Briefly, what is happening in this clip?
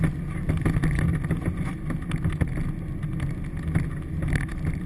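Toyota Hilux four-wheel drive heard from inside the cab as it drives a rough bush track.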